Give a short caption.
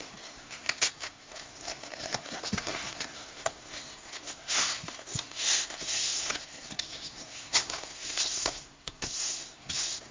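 Handling noise from a black hardcover notebook being taken out of its packaging and laid on a wooden desk: irregular rustling, scraping and light knocks.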